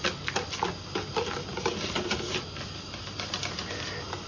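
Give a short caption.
Wire whisk beating thin pancake batter in a stainless steel bowl.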